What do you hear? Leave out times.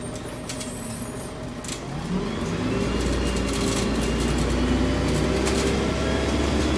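Volvo Olympian double-decker bus's diesel engine heard from the upper deck as the bus moves.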